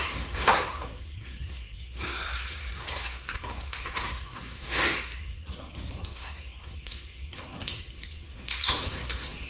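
Hands working a fuel rail loose in a car's engine bay: irregular clicks, knocks and rustling of plastic and metal parts, with a brief faint squeak about two seconds in.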